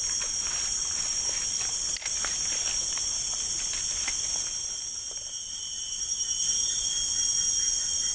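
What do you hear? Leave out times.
A steady, high-pitched chorus of tropical forest insects buzzing without a break.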